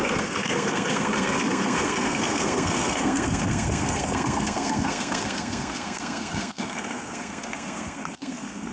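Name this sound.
riding train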